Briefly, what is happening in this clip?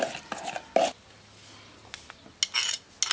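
Irregular runs of sharp knocks and clinks from pounding herbs and salt with a pestle in a wooden mortar and handling it against a glass bowl and wooden table.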